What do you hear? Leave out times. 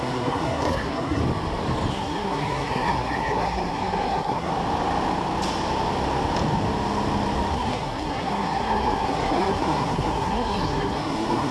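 Racing go-kart's motor running at speed, heard from onboard the kart, its pitch rising and falling slowly as the kart brakes for corners and speeds up again.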